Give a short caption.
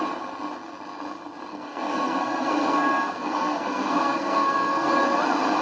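A homebuilt radio receiver's loudspeaker gives out a continuous hiss and static while its tuning capacitor is turned in search of weak signals.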